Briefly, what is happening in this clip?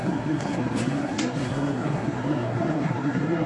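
A Camp Chef pellet smoker's fan running with a steady low hum.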